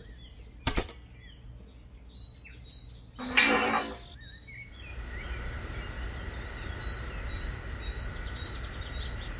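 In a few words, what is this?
electric screwdriver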